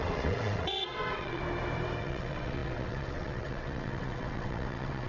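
Yamaha FZ6R's 600cc inline-four motorcycle engine running steadily in slow city traffic, heard through a helmet-mounted mic, with a short horn toot about half a second in.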